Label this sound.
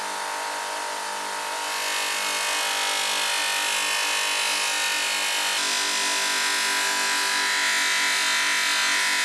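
bench polisher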